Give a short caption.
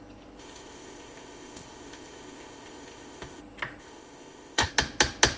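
A spoon knocking against a saucepan while risotto is stirred: a few single sharp clicks.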